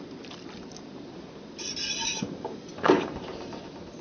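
Metal utensils handled around a stainless steel pan: a short hiss about one and a half seconds in, then a sharp metallic clank a second later, over a steady low rumble.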